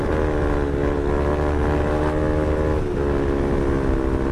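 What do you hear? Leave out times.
Motorcycle engine accelerating hard through the gears.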